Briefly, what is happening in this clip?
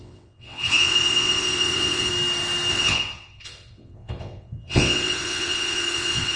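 Power drill driving screws to fix plasterboard.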